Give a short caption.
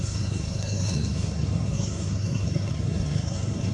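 Steady outdoor background: a constant low rumble with a thin high-pitched whine held over it, and a few short high chirps here and there.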